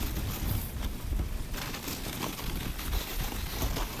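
Dog sled moving over icy snow: a steady rumble and hiss of the runners sliding on the trail, with wind buffeting the microphone.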